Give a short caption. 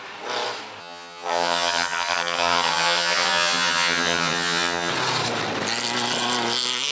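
Peugeot 205 race car's engine revving hard, climbing and dropping in pitch over and over as it accelerates and slows between slalom cones.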